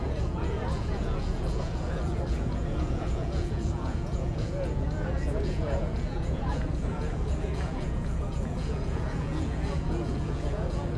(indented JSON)
{
  "title": "Castello, Venezia, Italie - Tourists in Venice",
  "date": "2015-10-22 15:38:00",
  "description": "From a terrace restaurant in Venice, Zoom H6",
  "latitude": "45.43",
  "longitude": "12.35",
  "altitude": "1",
  "timezone": "Europe/Rome"
}